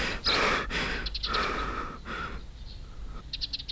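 A faint human sigh about half a second in, otherwise near silence.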